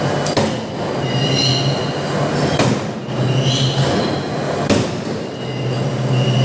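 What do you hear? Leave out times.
Power forging hammer striking red-hot steel in the die.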